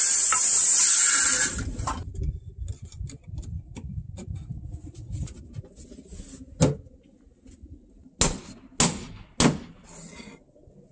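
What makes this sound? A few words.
circular saw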